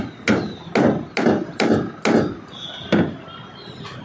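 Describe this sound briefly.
A hammer striking the lintel's shuttering formwork: about a dozen sharp, unevenly spaced knocks.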